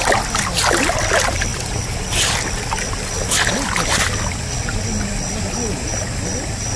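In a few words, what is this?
water splash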